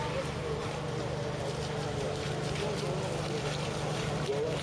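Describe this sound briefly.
Several radio-controlled model racing boats running around a pond, their small electric motors whining steadily, the pitch wavering and gliding as the throttles change.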